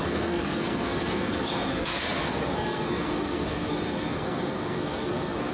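Industrial waste shredder and its discharge conveyor running with a steady hum as shredded cardboard and plastic waste tumbles off the belt. A single sharp crack about two seconds in.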